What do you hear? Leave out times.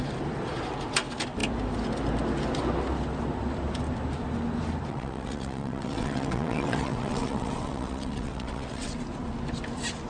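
Rustling and scattered light clicks of hands and clothing working close by as insulation tape is wrapped around a repaired copper water pipe, over a steady low hum.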